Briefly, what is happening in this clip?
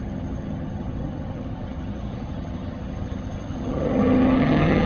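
Federal Signal SD-10 electromechanical outdoor warning siren sounding for a tornado drill test. Its tone falls slowly as it winds down.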